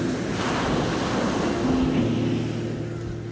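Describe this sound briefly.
Sea waves breaking and washing up a beach.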